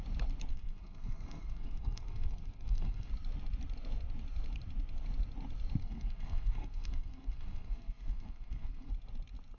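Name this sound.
pressure washer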